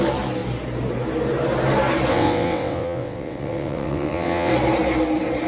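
A pack of NASCAR Cup stock cars with V8 engines racing past, the engine noise rising and falling as cars go by about three times.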